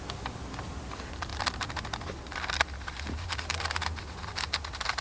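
Fingertips patting and pressing a sheet of gold leaf on its wax-paper backing, making faint, irregular crinkles and soft ticks that get busier after about a second and a half.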